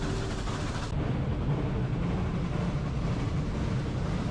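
Steady low rumble of a moving train.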